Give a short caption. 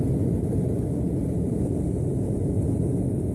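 Jet airliner heard from inside the cabin on its takeoff run: the engines at takeoff power and the runway roll make a loud, steady rumble.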